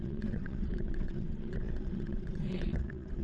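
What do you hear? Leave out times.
Mountain bike rolling along a dirt singletrack, heard from a handlebar-mounted camera: a steady rolling noise from the knobby tyres, with frequent clicks and rattles as the bike jolts over bumps.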